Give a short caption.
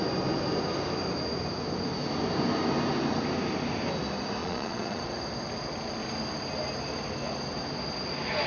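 Freight train of tank wagons behind a twin-section ET40 electric locomotive rolling past, its wheels rumbling on the rails with a steady high-pitched wheel squeal.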